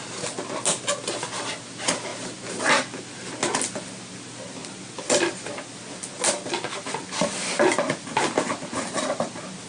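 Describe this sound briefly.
Small scissors snipping and scraping at the seal of a cardboard box, with irregular sharp clicks and short scrapes as the box is handled.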